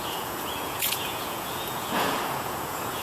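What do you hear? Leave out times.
Steady low outdoor background noise.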